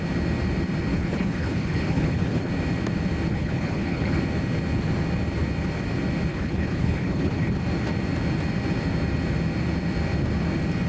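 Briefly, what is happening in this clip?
Cabin noise of a Boeing 787-9 jetliner taxiing: a steady low rumble of the jet engines at taxi power, heard from inside the cabin, with faint steady high whining tones above it.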